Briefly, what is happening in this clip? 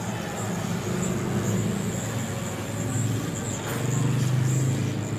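Hot-air rework gun blowing steadily onto an IC on an LED TV panel board, heating its solder so the chip can be lifted off, with a thin high whine over the rush of air.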